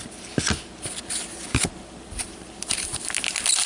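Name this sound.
card pack wrapper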